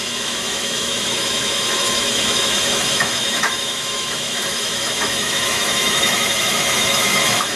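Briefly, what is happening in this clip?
Drill press running steadily while its bit drills into an aluminum casting, cutting an undersize hole ahead of a 3/16-inch reamer. There are a few brief clicks.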